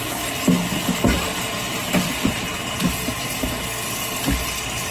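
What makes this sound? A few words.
water tap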